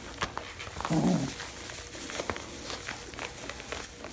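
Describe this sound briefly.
Puppies moving about on straw bedding: scattered light rustles and ticks of paws in the straw.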